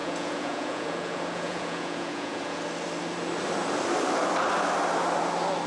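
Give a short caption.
Steady machine hum of a Hessapp VDM 1000 vertical turning center and its gantry loader, which is moving a railway wheel into the machine.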